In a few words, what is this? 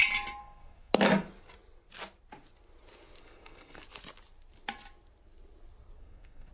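metal clink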